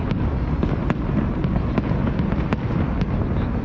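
Aerial fireworks display: a continuous low rumble of shell bursts with several sharp cracks, roughly one every second.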